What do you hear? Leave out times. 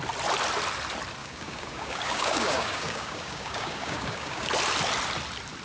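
Small waves lapping and splashing against the shore.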